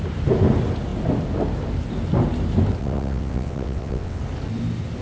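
Thunderstorm at night: rolling thunder over steady rain, with louder rumbles about half a second in and again around two to two and a half seconds in.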